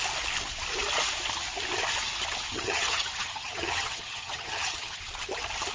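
Shallow water splashing and trickling as a fine-mesh fishing net holding mud and fish is worked by hand, with many small splashes throughout.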